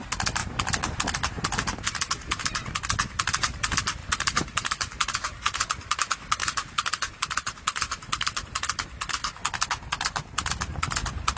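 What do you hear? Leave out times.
A horse's hooves striking asphalt at a gallop: a fast, steady clatter of hoofbeats.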